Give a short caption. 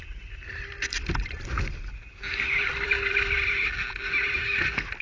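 Water slapping and splashing against the hull of a radio-controlled IOM model yacht under sail, with a low rumble and irregular knocks.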